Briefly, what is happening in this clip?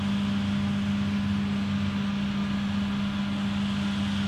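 Claas Lexion 740 combine harvester running under load while harvesting, a steady engine and threshing drone with a strong constant low hum.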